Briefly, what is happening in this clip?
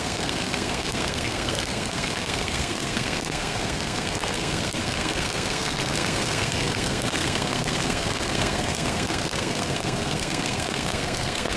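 Steady rain on a window over a crackling wood fire.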